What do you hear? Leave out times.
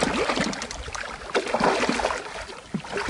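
Water splashing in irregular bursts as a large hooked black drum thrashes at the surface beside the boat.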